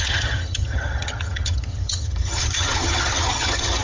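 Coloured pencil being turned in a small hand-held sharpener: faint scraping with scattered small clicks.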